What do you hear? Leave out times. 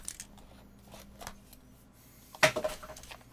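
Plastic shrink wrap and packaging being torn and crinkled off a sealed trading card box, in a handful of separate sharp rips with quieter rustling between them.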